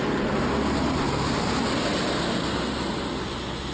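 A vehicle passing on the street: a low engine hum and road noise that swells about a second in and fades away.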